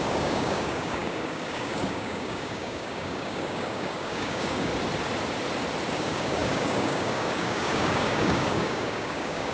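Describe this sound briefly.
Small surf breaking and washing up a sandy beach: a steady wash of water.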